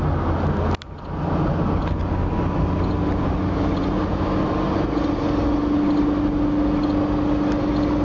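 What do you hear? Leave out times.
Car engine and road noise heard from inside the cabin, a steady hum whose engine tones shift now and then as the car takes the bends.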